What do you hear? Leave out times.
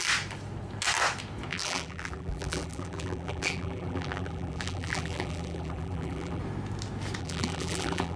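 Plastic packaging crinkling and rustling under gloved hands, in scattered irregular bursts with light clicks and taps.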